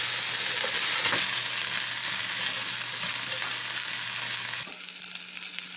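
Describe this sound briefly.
Diced onion, bell pepper and zucchini sizzling in hot oil in a nonstick pan, with short clicks and scrapes of stirring.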